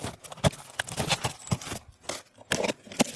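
A blade slitting the packing tape on a cardboard box, with irregular scraping and crackling of tape and cardboard as the flaps are worked open.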